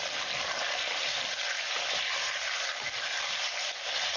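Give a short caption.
Chicken wings frying in hot oil for plov, sizzling steadily, with a few faint knife taps on a wooden cutting board as onion is sliced.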